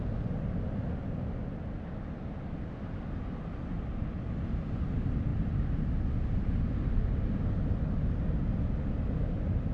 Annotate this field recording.
Same beach, same day but late in the evening. Lower tide and less wind resulting in a much weaker surf and thus less roar. Dummy head Microphopne facing seaward, about 6 meters away from the waterline. Recorded with a Sound Devices 702 field recorder and a modified Crown - SASS setup incorporating two Sennheiser mkh 20 microphones.